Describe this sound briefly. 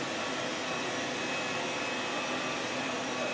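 Steady whirring hiss of a handheld rotary polisher buffing car paint, over workshop air noise, holding an even pitch throughout.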